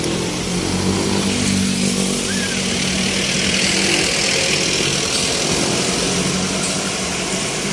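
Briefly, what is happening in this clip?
Street traffic.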